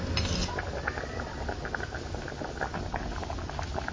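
Thick rice-water vegetable curry (Odia kanji) simmering in a clay pot, with many small irregular pops of bursting bubbles. There is a brief scrape about half a second in.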